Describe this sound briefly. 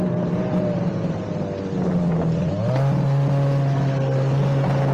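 Snowmobile engine running loud and steady at speed.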